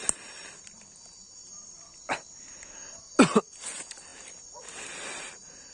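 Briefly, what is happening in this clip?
Steady chorus of crickets and other night insects. Over it come handling sounds from a pile of wet leaves and sticks: a few sharp snaps.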